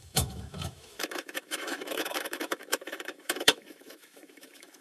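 Channel-lock pliers working the large nut on the underside of a bathroom sink drain as it is loosened counterclockwise: a run of rapid metallic clicks and rattles with a few sharp clicks, fading about four seconds in.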